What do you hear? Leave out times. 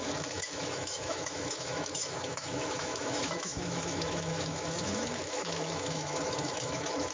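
Cashew nuts and chicken frying in oil in a wok, stirred with a spatula: a steady sizzling hiss with light scrapes and clicks.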